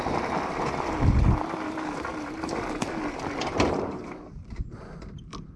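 Homemade electric dirtbike riding over a gravel trail: a faint electric-motor whine over the rush of wind and tyres on gravel, with a low thump just over a second in. About four seconds in the bike slows to a stop and the noise falls away, leaving a few light clicks.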